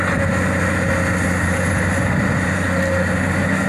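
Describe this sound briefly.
Komatsu PC200 crawler excavator's diesel engine running steadily under load, with scattered short clanks and rattles as the bucket digs and moves soil.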